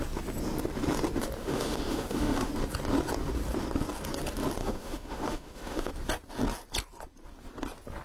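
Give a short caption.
Shaved ice dusted with matcha powder being bitten and chewed, a dense, continuous run of crunching and crackling.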